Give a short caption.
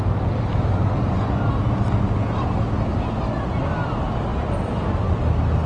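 Open-air ambience of a busy square: a steady low engine hum and traffic noise, with indistinct voices of people around.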